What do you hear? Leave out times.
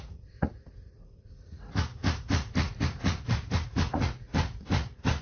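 Kitchen knife chopping cooked chicken on a wooden cutting board: a few slow strokes.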